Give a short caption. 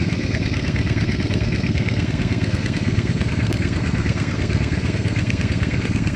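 A steady engine hum that runs on without change.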